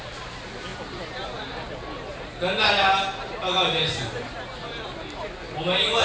Xuzhou Rd., Zhongzheng Dist. - High school student protests
Protest, High school student protests
Zhongzheng District, Taipei City, Taiwan, 5 July 2015, 15:55